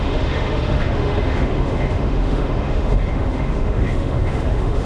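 Running sound heard inside a JR 115-series electric train's motor car (MoHa 115) on the move: a steady, loud rumble of steel wheels on the rails mixed with the drone of its MT54 traction motors.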